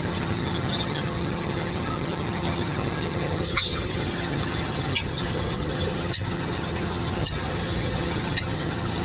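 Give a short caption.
Truck-mounted crane's diesel engine running steadily as it works the lift.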